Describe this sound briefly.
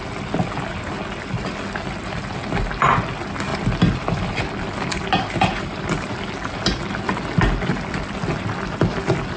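Chicken curry simmering in a stainless steel pan, with a faint steady bubbling, while frozen spinach is stirred in with a wooden spoon that clicks and knocks against the pan.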